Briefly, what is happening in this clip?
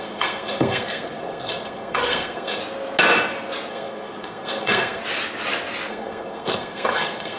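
A kitchen knife cutting flounder into pieces on a plastic cutting board, with scattered knocks of the blade and fish on the board.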